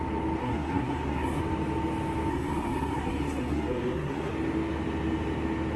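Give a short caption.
City transit bus interior while riding.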